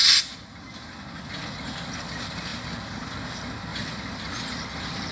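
Distant freight train hauled by two diesel locomotives: a steady low rumble that slowly grows louder as it approaches. A brief loud rush of noise opens the sound in the first half second.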